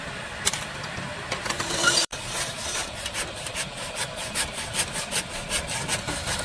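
Hand saw cutting through the wood between a turned piece and the lathe chuck to part it off, in quick repeated rasping strokes from about two seconds in.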